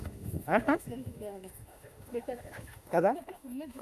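Footsteps on a paved stairway, with a person's voice calling out loudly twice, once about a second in and again near the end.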